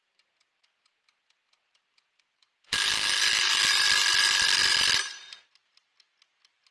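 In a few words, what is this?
kitchen timer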